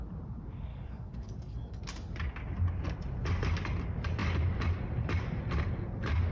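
Irregular light clicks and taps from a small wooden wheeled vehicle being handled and set up by hand on a wooden gym floor, growing denser and louder from about halfway through.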